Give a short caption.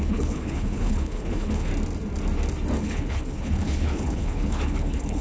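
Passenger train coach running along the track at speed, heard from inside the carriage: a steady low rumble of wheels on rails, with irregular clicks and rattles scattered through it.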